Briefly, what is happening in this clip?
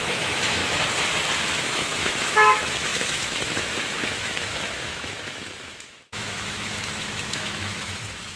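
Heavy monsoon rain pouring on a waterlogged street, a steady hiss.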